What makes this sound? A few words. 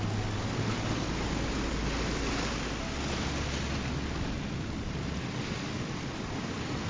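ocean waves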